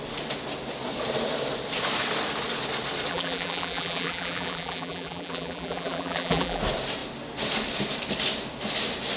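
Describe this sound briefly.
Spray foam hissing from an aerosol can as it is dispensed into gaps around a packed machine.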